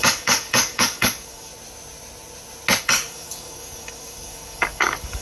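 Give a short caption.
Small hammer striking the rivets of a chainsaw chain.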